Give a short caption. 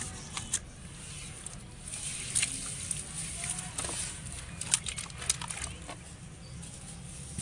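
Wet sand and cement lumps crumbled and squeezed by hand into a plastic tub of water: gritty crumbling, splashing and dripping, with sharp clicks now and then.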